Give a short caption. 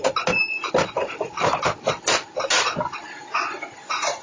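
Clicks, light knocks and metallic rattles from a sheet-metal amplifier cabinet being handled and its cover taken off.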